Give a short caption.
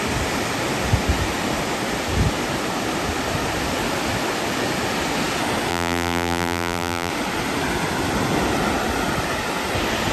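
Sea surf washing steadily onto the beach, an even rushing noise.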